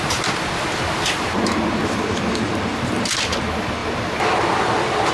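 Steady rushing noise of an airliner cabin in flight, with a few small sharp clicks and handling knocks; the loudest click comes a little past two and a half seconds in.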